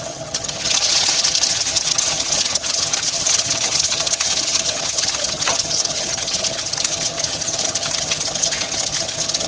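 Hot vegetable oil sizzling and crackling around egg-battered huauzontle fritters as they fry; the sizzle grows louder a little over half a second in. One sharp tap of the metal spoon against the pan about five and a half seconds in.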